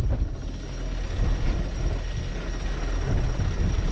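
Wind buffeting the microphone in the cockpit of a sailboat under way, an uneven low rumble.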